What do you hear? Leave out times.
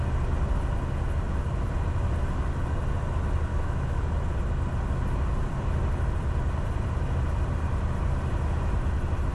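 Semi truck cruising, heard from inside the cab: a steady low engine drone mixed with road noise.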